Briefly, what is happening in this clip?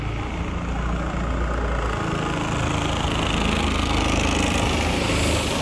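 Street traffic.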